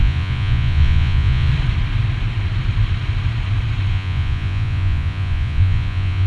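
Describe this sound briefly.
Wind rushing over the microphone of a camera in paraglider flight: a steady low rumble with a fainter hiss above it.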